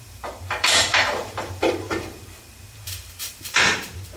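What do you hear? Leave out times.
Irregular metal clanks and clicks of hand tools as a wrench works the bolts under a car's chrome front bumper, some knocks louder than others.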